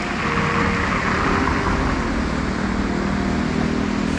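Motor vehicle engine running on a road, with steady road noise and a low engine hum.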